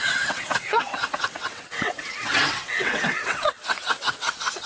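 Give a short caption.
People laughing hard.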